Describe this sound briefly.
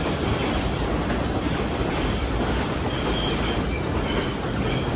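R142 subway train running into the station at speed and passing close by: a loud, steady rumble of steel wheels on rail.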